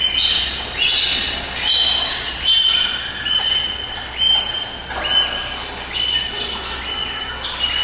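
Swallow-tailed gull calling: a series of about a dozen short, high calls, each falling in pitch, repeated roughly every second, growing fainter toward the end.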